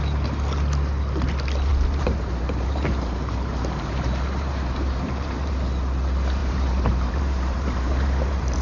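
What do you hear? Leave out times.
Steady low wind noise on the microphone over water lapping against a kayak hull, with a few faint clicks and knocks from the boat.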